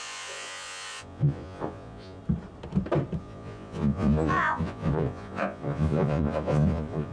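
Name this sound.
vacuum cleaner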